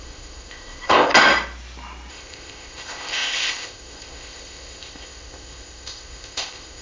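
A serving spoon knocking against a dish twice in quick succession about a second in, a softer scrape in the middle, and a tick and a lighter knock later on: mashed potatoes being served from a bowl onto a plate.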